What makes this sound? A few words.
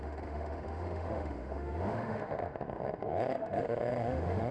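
kart engine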